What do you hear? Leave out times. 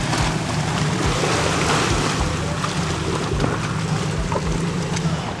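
Pickup truck driving slowly through a shallow rocky creek: the engine hums steadily under the splashing and churning of water around the tyres.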